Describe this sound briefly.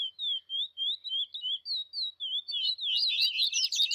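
A mixed chorus of songbirds (a 'baderna') chirping without pause.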